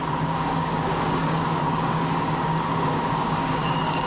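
Steady mechanical hum: a low drone with a fainter, higher steady tone above it, unchanging throughout.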